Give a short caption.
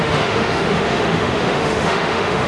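New York City subway train running through an underground station at speed: a loud, steady rumble of steel wheels on rail with a few clacks over the rail joints and a steady hum.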